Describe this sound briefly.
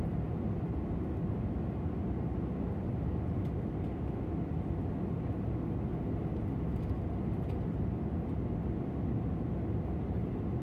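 Steady, low cabin noise inside an Airbus A320-214 in flight: the even rush of its CFM56 jet engines and the air streaming past the fuselage, heard at a window seat.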